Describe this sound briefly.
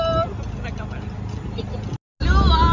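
An auto-rickshaw's engine runs steadily under young women's voices singing together.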